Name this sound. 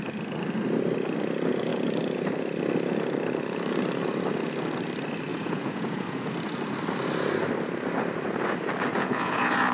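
motorcycle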